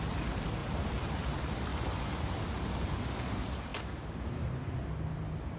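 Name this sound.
insect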